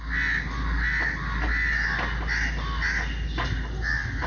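Crows cawing repeatedly, short harsh calls following one another about every half second to a second, over a steady low rumble.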